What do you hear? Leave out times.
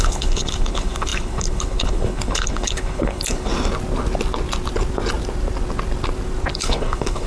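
Close-miked chewing and biting of chili-sauced seafood: irregular wet mouth clicks, smacks and crunches, with a faint steady hum underneath.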